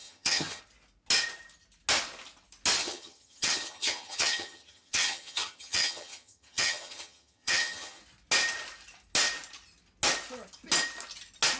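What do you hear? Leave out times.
A printer being smashed with a heavy hand tool.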